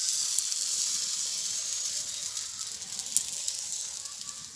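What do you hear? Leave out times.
Biuli-dal pitha batter sizzling in hot oil in an iron kadai.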